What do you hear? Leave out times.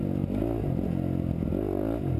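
Enduro motorcycle engine running hard under the rider's throttle, its pitch rising and falling over and over as it revs up and drops back, with a few sharp knocks and clatters.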